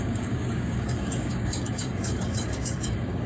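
A spoon stirring thick sauce in a metal saucepan, clicking and scraping against the pan now and then, over a steady low hum.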